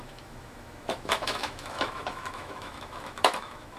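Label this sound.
cat toy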